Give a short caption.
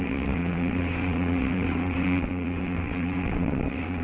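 Sea-Doo GTR-X 230 jet ski's supercharged Rotax three-cylinder engine running hard over open-sea swells, heard from on board. The engine note holds steady.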